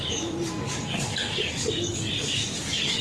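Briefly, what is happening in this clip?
Small finches chirping busily and continuously, with a few short, low coos from doves scattered through.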